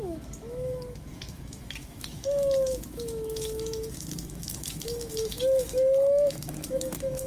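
Rain water dripping and pattering, with many small scattered ticks. Over it comes a string of short, clear held tones at changing pitches, sliding from one note to the next; these are the loudest sounds.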